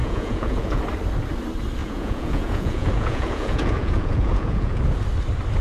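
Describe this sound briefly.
Mountain bike riding down a dirt flow trail: wind rumbling on the microphone, tyres rolling over dirt and the bike rattling over bumps.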